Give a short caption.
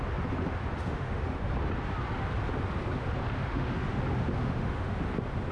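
Rushing water and the rumble of an inflatable ride tube sliding down an enclosed water-slide flume.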